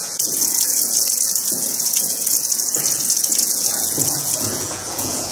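Water splashing and trickling down a wet, mossy cave wall: a steady hiss that comes in suddenly about half a second in and eases off near the end.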